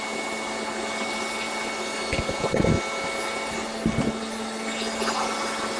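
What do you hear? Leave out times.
Stand mixer motor running steadily as it whisks egg whites and sugar.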